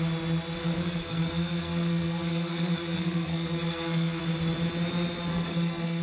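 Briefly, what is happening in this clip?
3DR X8 octocopter's electric motors and propellers buzzing steadily in hover, heard close up from the drone's own camera: a loud, even hum with a whine above it.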